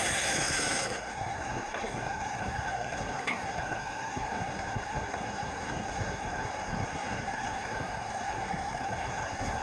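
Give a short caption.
A hand-held gouge cuts into a wooden vase blank spinning on a wood lathe, giving a steady scraping hiss over the lathe's constant hum.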